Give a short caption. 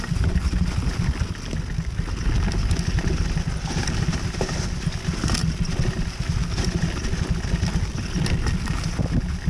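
Mountain bike riding fast down a dirt forest trail: wind rumbling on the microphone, tyre noise on the dirt, and frequent clicks and knocks as the bike rattles over bumps.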